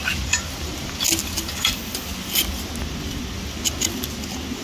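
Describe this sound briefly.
Digging tools striking roots and stones in the soil while clearing stumps: scattered sharp clicks and knocks at uneven intervals, faint overall.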